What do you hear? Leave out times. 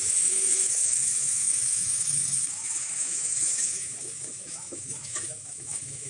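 Chicken and garlic sizzling in hot oil in a stainless steel pot with a steady high hiss, as soy sauce is poured in. Later comes the scrape of a wooden spatula stirring.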